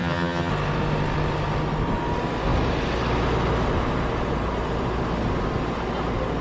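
Tractor engine running steadily, its note shifting lower about two and a half seconds in.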